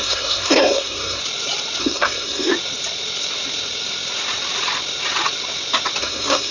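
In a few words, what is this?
chicken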